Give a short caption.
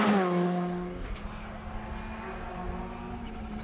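A Škoda Fabia rally car's turbocharged four-cylinder engine revving hard in several passes.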